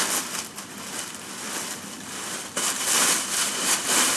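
Clear plastic bag rustling and crinkling as a big plush teddy bear is pulled out of it, the rustling getting louder about three seconds in.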